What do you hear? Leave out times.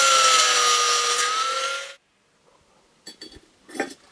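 Angle grinder with a cut-off disc cutting through steel angle iron, throwing sparks.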